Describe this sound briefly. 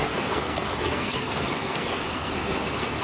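Heavy rain pouring down steadily.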